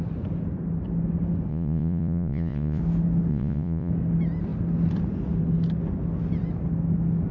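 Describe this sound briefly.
Open-water ambience: wind and water noise with a steady low hum that swells and fades, and scattered short bird calls throughout.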